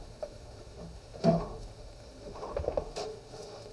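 Metal grill tongs clicking and knocking as racks of smoked ribs are lifted off a kamado grill's rib rack and set down on the side tray. One louder knock comes about one and a half seconds in, then a few quick clicks near three seconds.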